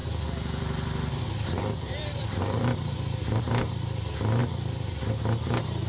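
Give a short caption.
Scania R500 truck's V8 diesel being revved hard through its side exhaust pipe, the engine note swelling and falling.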